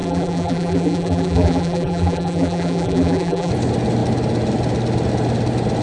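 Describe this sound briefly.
Miller E2 furnace running: a steady, even hum and rumble of its blower, with a strong low tone that stays constant throughout.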